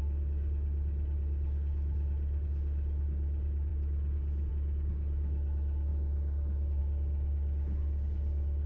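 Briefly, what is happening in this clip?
Steady, loud low rumble of a moving vehicle.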